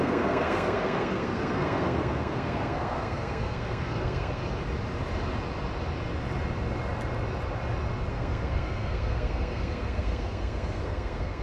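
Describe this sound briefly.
Airbus A320's twin jet engines at takeoff thrust through the takeoff roll and climb-out.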